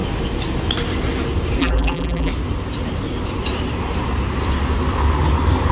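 City street ambience: a steady low rumble with a few scattered light clicks and taps, growing slightly louder near the end.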